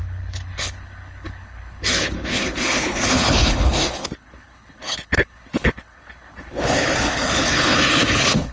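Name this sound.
pencil scraping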